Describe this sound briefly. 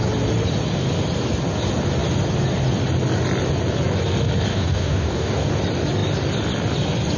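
Steady low rumble of outdoor background noise.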